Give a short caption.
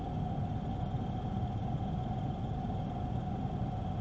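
Helicopter engine and rotor noise.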